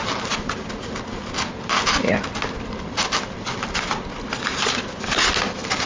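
Paper rupee banknotes and a paper envelope rustling and crinkling as notes are handled and slid into the envelope, a string of light crackles with a sharper cluster shortly before the end.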